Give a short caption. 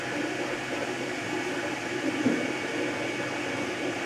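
MakerBot Replicator 2 3D printer running a print: the stepper motors whir in steady tones as the extruder carriage moves, over the hum of the extruder's cooling fan.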